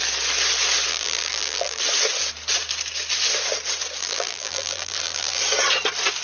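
Handling noise: steady rustling and crinkling, with scattered small clicks and clinks.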